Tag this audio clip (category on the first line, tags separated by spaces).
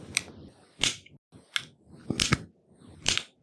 Sound effects > Other mechanisms, engines, machines
Gun Foley Pistol